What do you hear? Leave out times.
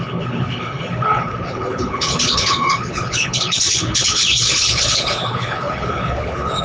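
Budgerigars chirping.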